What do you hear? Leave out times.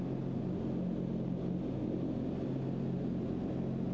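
Indoor vertical wind tunnel in full operation: a loud, steady rush of air from below with a constant low fan hum.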